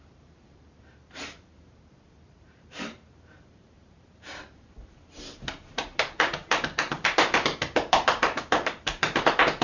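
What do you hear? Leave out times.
A woman's breathy vocal huffs and gasps, acting out a dog's attack.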